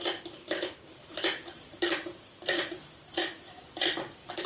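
Tailoring scissors snipping through silk fabric in about nine short, even snips, roughly one and a half per second, as a sleeve piece is cut out.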